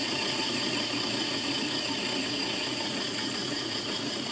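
Drill press running with a cup grinding stone held against a flywheel's glazed clutch face, grinding it flat: a steady motor hum under an even grinding hiss.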